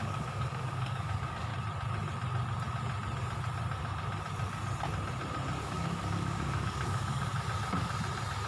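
Engine idling steadily, a low hum with a steady higher whine over it, and a couple of faint clicks midway and near the end.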